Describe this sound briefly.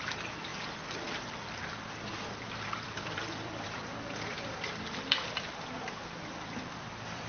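Water splashing and trickling as live sweetfish (ayu) are scooped with a landing net from a holding tank and dropped into a bucket of water, with many scattered small splashes. A steady low hum runs underneath.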